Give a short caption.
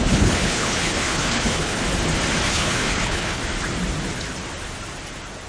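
Torrential rain pouring with low, rumbling thunder.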